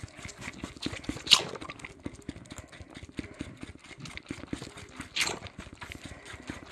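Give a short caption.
Suffolk bottle lamb sucking milk from a feeding bottle, a fast, continuous sucking and slurping.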